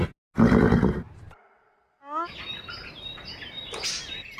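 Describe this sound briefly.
Separate animal calls cut one after another, with brief silent gaps.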